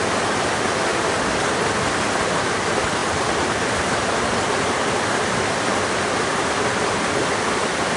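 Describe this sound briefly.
Small cascade in a rocky mountain stream, water spilling over boulders into a shallow pool with a steady rushing sound.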